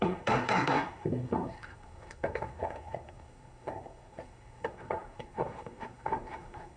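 Wooden knocks on a stretcher-bar frame: a quick run of four sharp knocks near the start, then scattered lighter taps and knocks as the frame's corner joints are worked square.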